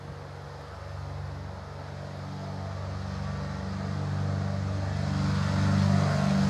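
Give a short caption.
Britten-Norman Islander's twin engines and propellers running at take-off power, growing steadily louder as the aircraft rolls along the runway.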